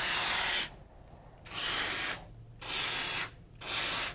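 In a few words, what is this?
spray foam gun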